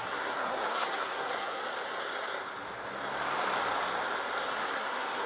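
A pressurised kerosene camp stove burning with a steady rushing roar, its burner still not fully warmed after the alcohol preheat. There is a sharp click about half a second in, and the roar gets a little louder about three seconds in.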